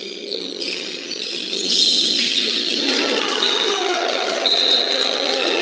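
Handball match heard in an indoor sports hall: a steady din of spectator and player voices, a ball bouncing on the wooden court, and a few high-pitched tones up to about a second long.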